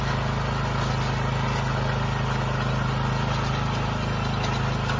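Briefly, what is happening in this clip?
Walk-behind cultivator's small engine running steadily under load as it pulls a ridging plow through the soil.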